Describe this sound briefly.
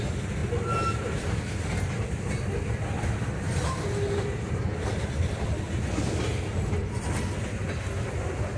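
Loaded tank cars of a freight train rolling past: a steady low rumble of steel wheels on the rails.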